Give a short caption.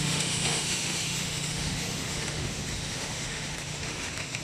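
Steady rain falling onto flooded river water.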